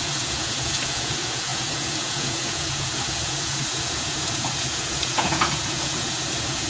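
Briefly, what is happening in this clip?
Chopped onions frying in ghee and oil in a pan, a steady sizzle as they soften and begin to turn golden. A few sharp clicks break through it.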